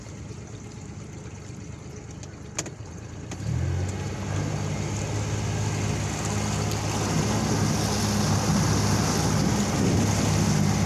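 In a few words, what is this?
boat motor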